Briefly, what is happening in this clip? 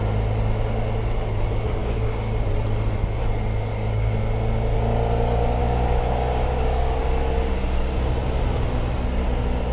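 Motorcycle engine running while riding, with a steady low rumble.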